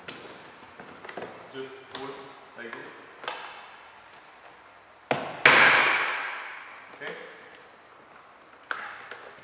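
Hands working on car door trim, with scattered taps and clicks of plastic and metal. About five seconds in comes one loud, sharp bang that rings on and fades over a couple of seconds.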